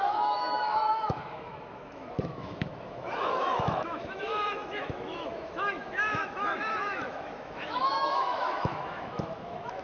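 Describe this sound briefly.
Live match sound from a football pitch: players shouting and calling to each other, with the sharp thud of the ball being kicked several times.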